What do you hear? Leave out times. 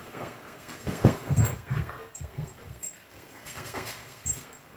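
Two German Shepherds playing together, making irregular bursts of dog noises.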